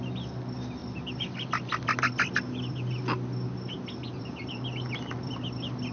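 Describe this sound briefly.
Young chicken pullets peeping and chirping in many short, high calls.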